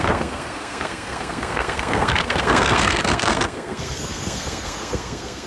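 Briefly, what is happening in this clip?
Hurricane wind and driving rain buffeting a security camera's microphone in gusts.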